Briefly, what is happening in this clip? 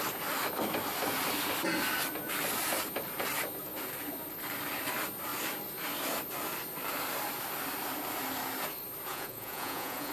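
Green scouring pad scrubbing the rusty iron cooking plate of an electric hot plate.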